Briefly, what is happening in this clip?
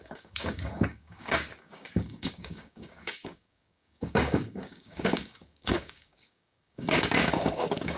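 An old Toyota MR2 (AW11) wiring harness being pulled about and cut apart on a workbench: irregular rustling and clunking of wire bundles and plastic connectors against the table, with sharp clicks as wires are snipped.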